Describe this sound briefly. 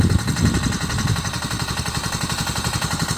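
Sanedo mini tractor's 10.5 HP single-cylinder diesel engine running under load as it pulls a cultivator through the soil.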